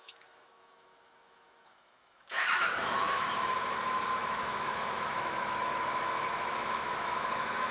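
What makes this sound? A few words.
motorcycle engine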